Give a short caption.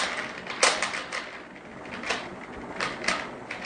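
A plastic 3x3x3 Rubik's cube being turned fast by hand during a speed-solve: its layers clicking and clacking as they snap round, in uneven bursts of quick turns with brief pauses between them.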